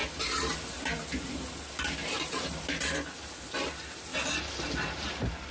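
Metal spoon stirring and scraping around an aluminium pan with irregular clinks, over sizzling oil. A heavier knock comes just before the end.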